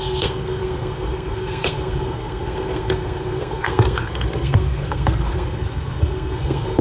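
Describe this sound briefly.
Cardboard and paper packaging of an Apple Watch SE box being handled and opened: a series of sharp taps and clicks as the box and its pieces are knocked and set down on the desk, four of them loud.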